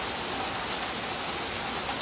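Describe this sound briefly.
Steady, even hiss of falling water, like rain.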